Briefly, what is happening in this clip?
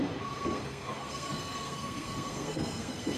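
Kiha 30 and Kiha 38 diesel railcars moving slowly over points and rail joints.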